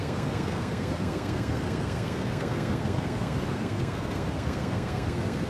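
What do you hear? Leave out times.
Ocean wind and heavy rain: a steady, unbroken rushing noise with a deep low rumble beneath it.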